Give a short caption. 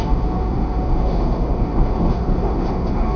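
Steady in-cabin road and engine rumble of a car driving through city streets, picked up by a dashcam, with a few brief thumps along the way.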